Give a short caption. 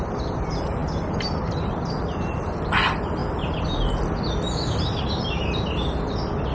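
Small birds singing and chirping, many short calls overlapping all through.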